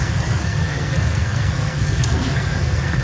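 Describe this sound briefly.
Steady outdoor background noise: a low rumble with faint voices and a few soft knocks.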